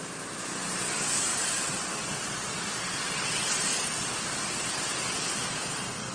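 Steady outdoor background noise, a hiss like distant traffic or wind, swelling a little about one and three and a half seconds in.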